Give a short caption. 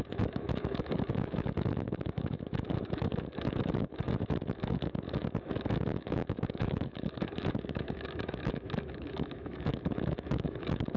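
Cyclocross bike ridden fast over a bumpy grass course: a loud, steady rumble with constant rattles and knocks from the bike over the ground.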